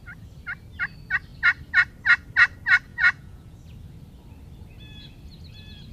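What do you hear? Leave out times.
Turkey yelping.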